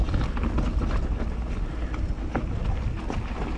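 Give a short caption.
Mountain bike rolling fast down a dirt and gravel trail: steady low rumble of tyres and air, with scattered clicks and rattles from the bike over the ground.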